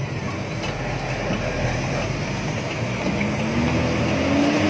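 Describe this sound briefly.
A vehicle engine running under steady road noise, heard from the moving vehicle.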